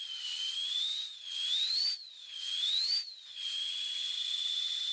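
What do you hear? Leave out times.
Miniature turbocharger keychain (KCT-11BB2) spun by compressed air at about 3 psi.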